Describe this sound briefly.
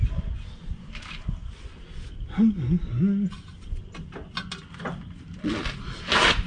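Metal tools and suspension parts clinking and knocking while a front axle is worked free of a car's hub and steering knuckle.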